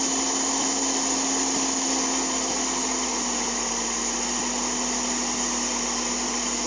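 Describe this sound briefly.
Heavy semi tanker truck's diesel engine running at high revs under load while bogged in deep mud.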